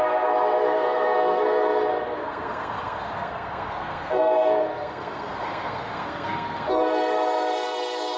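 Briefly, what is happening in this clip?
Norfolk Southern AC44C6M diesel locomotive's multi-chime air horn sounding for a grade crossing: a long blast, a short one.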